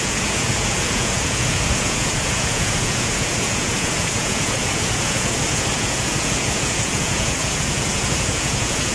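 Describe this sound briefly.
Heavy tropical rain pouring steadily onto paved ground, an even, unbroken hiss.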